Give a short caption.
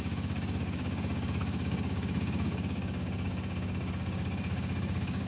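Auto-rickshaw engine running steadily while riding, heard from on board, with road noise.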